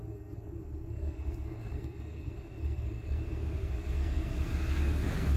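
A low background rumble, swelling about three seconds in and again near the end, with a faint hiss rising alongside it.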